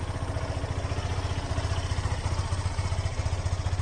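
Yamaha FZ-S FI V2.0's 149 cc single-cylinder four-stroke engine idling steadily, with an even stream of firing pulses.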